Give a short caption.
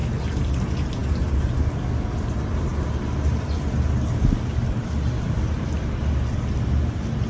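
Steady rushing and splashing of water from a tiered garden fountain, over a heavy, wavering low rumble.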